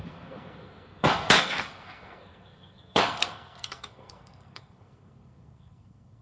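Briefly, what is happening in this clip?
A CZ 455 .22LR bolt-action rifle being fired.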